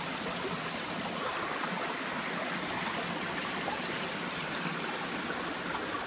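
Small rocky creek trickling and flowing steadily over stones.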